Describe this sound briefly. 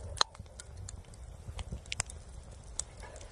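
Wood campfire crackling, with irregular sharp pops and snaps over a steady low rumble.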